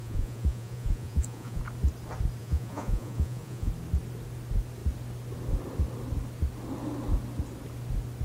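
Soft low thumps in a heartbeat-like double-beat rhythm, a little over one pair a second, over a steady low hum.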